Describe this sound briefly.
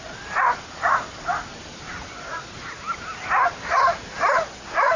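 Harnessed sled dogs barking.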